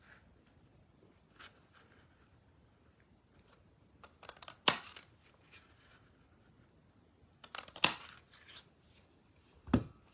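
Craft leaf punch snapping through watercolor paper: two sharp clicks about three seconds apart, with fainter ticks and paper handling between.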